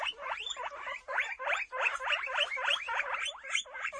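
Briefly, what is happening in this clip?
Guinea pig squeaking.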